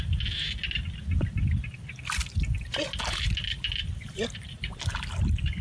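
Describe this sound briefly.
Hands digging and squelching through wet paddy mud and shallow trickling water while groping for fish, with scattered small clicks and splashes. A heavy low rumble surges throughout, under a steady high hiss.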